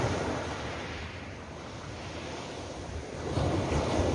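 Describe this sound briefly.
Sea waves breaking and washing up a pebble beach, a continuous wash that swells and ebbs with each wave.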